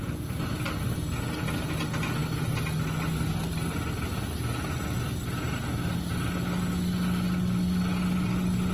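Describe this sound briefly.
A vehicle engine running steadily at low speed.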